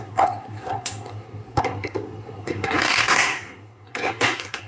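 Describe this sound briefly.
Plastic lunch box being packed and snapped shut: sharp clicks and knocks of the lid and inner containers.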